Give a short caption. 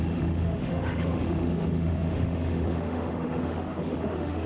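Boat engine running with a steady low drone, with faint voices in the background.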